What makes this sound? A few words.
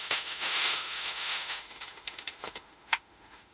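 cordless drill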